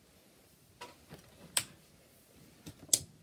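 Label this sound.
lamp switch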